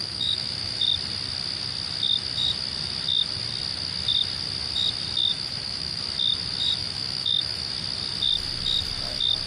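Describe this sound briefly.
Crickets at night, faint.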